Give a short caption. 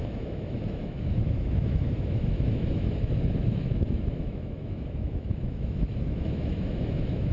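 Wind buffeting the camera microphone during a paraglider flight: a steady, dense low rumble of rushing air.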